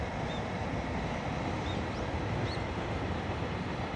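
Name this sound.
freight train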